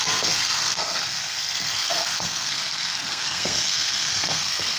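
Fried chicken pieces and a thick vegetable sauce sizzling in a pan as a metal spoon stirs them through, with scattered light scrapes and knocks of the spoon against the pan.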